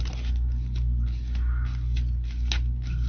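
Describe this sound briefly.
Scattered light clicks, scratches and rustles as a sheet of watercolour paper and a water brush pen are handled on a tabletop, over a steady low hum.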